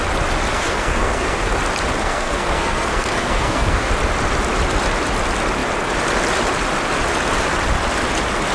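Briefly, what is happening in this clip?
Steady outdoor rush of water and wind, with wind rumbling on the microphone.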